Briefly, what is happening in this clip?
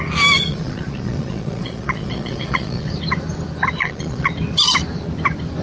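Common moorhen calling.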